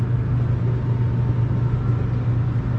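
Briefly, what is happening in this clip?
Steady low hum with faint steady whistling tones above it and a soft hiss: constant room background noise, unchanging throughout.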